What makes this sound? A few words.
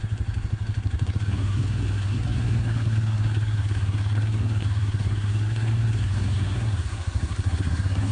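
ATV engine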